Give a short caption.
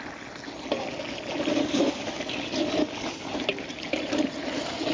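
Thick chicken gravy with crushed fried onions being stirred in a large aluminium pot: wet sloshing and squelching with small clicks.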